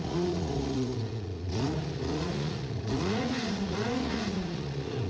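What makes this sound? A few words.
motorcycle engine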